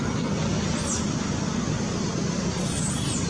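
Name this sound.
ambience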